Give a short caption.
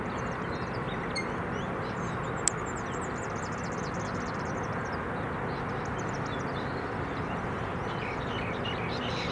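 Steady low hum of a distant idling diesel locomotive.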